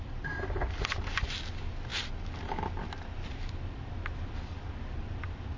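Handling noise as a compact camera is set onto a white PVC-pipe multipod: a burst of sharp clicks and knocks, then two faint ticks later, over a steady low hum.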